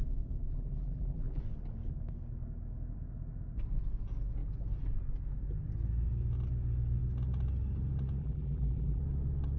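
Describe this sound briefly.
Four-wheel-drive vehicle's engine running under light load as it drives slowly over a rough dirt track, heard from inside the cab. There is a steady low rumble whose pitch slowly rises and falls, with frequent knocks and rattles from the bumps.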